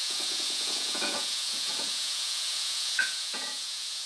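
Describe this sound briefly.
Chopped onions, tomatoes and bell peppers sizzling in hot oil in an aluminium pot.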